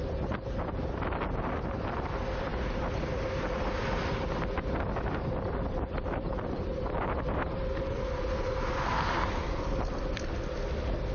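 Wind buffeting a GoPro Hero 9's microphone, its wind reduction switched off, as a bicycle rolls along a paved street: a steady low rumble with a steady hum underneath and a few faint ticks.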